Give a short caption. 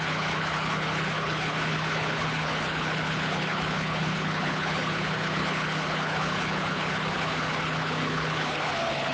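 Swing blade sawmill's engine running steadily under load while cutting a log.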